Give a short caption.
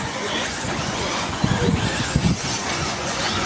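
Radio-controlled 2WD short course trucks racing on a dirt track: faint motor whine gliding up and down over a steady noisy hiss of tyres on dirt, with a few sharp knocks.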